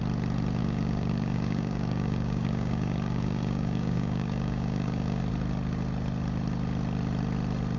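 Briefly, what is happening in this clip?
Harley-Davidson V-twin motorcycle engine idling steadily, its low pulsing note holding an even pitch throughout.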